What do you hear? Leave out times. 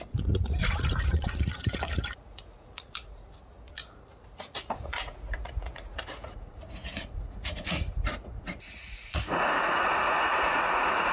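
Clicks and knocks of a blue integrated canister gas stove being handled and put together.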